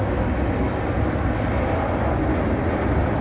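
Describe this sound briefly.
Jet aircraft engine roar as a jet flies past.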